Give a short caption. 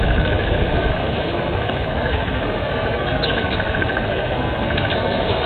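Small birds giving short, high chirps scattered throughout, over a low steady rumble.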